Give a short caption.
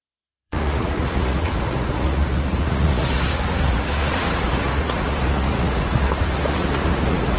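Wind on the microphone and road traffic while a bicycle rides along a busy road, with a few short pitched sounds over the rush.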